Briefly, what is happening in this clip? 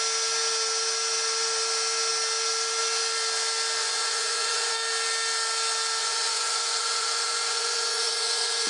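Router on a homemade pantograph running at a steady high-pitched whine while making a test cut in wood.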